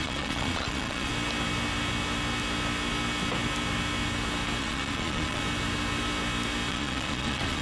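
Steady electrical hum made of several steady low tones, with a few faint clicks.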